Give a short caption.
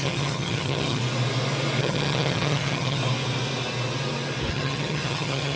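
Carpet-cleaning equipment running on carpet: a steady loud suction hiss with a low hum underneath and a couple of brief low thumps.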